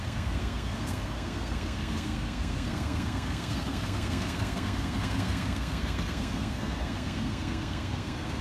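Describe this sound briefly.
A freight train of autorack cars rolling past at speed: a loud, steady rumble of steel wheels on the rails and the car bodies, with a few faint clicks.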